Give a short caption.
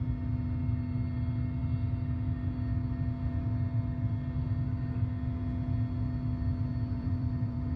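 Cabin noise of a Mil Mi-17 helicopter in steady cruise: the twin turboshaft engines, main rotor and gearbox run as a loud, unchanging drone. A strong steady hum and several fainter high whining tones sit over a deep rumble.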